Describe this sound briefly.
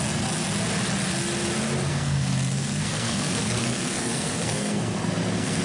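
Engines of several modified demolition derby cars revving hard, their pitch rising and falling, over a continuous loud din as the cars shove against each other in a tangled pile.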